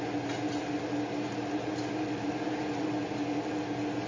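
Thick General Tso's sauce bubbling in a frying pan on an electric stove, with faint pops from the bubbles, over a steady hum.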